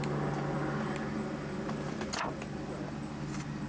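A steady low hum with a single sharp click about two and a half seconds in.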